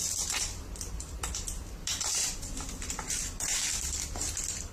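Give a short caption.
Sesame-and-jaggery brittle (til patti) snapping and crackling in irregular sharp cracks as it is broken by hand into pieces. The crisp snapping shows it has set fully crisp.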